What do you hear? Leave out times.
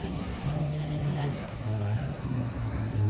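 Small powerboat engine running on the water, its pitch wavering up and down.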